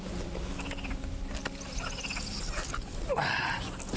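Wind rumbling on the microphone, with a few light knocks and a short rustling splash a little after three seconds as a hooked pike trailing weed is lifted from the water and grabbed by hand.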